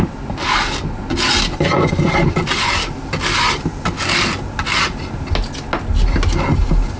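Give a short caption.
Wooden spatula scraped in short, quick strokes across the gritty, powder-dusted surface of a wooden lacquerware plate, spreading a coat of lacquer.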